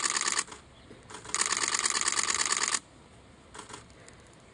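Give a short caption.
Camera shutters firing in rapid continuous bursts.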